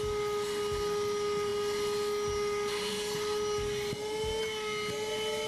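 Handheld car vacuum cleaner running steadily with a high motor whine and a rush of suction as its nozzle works over a rubber car floor mat, with a few low knocks of the nozzle against the mat. A small click about three and a half seconds in, after which the whine sits slightly higher.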